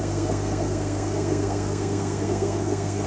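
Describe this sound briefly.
Steady low hum with a constant rumble underneath, the running noise of aquarium equipment such as air pumps and filters.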